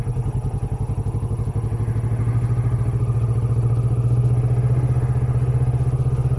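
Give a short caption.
Kawasaki Vulcan S's parallel-twin engine running steadily at walking pace, with a deep low note.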